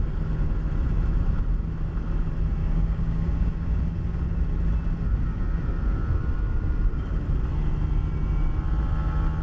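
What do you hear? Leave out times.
Kawasaki Ninja RR 150 two-stroke single-cylinder engine running loud through an aftermarket racing exhaust.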